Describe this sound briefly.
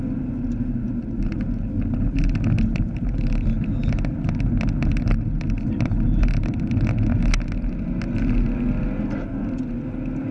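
Vauxhall Astra VXR's 2.0-litre turbocharged four-cylinder engine running at speed, heard from inside the cabin.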